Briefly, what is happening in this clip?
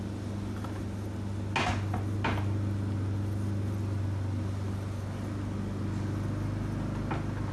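A lawn mower running steadily outside, heard from indoors as a faint, low, even hum.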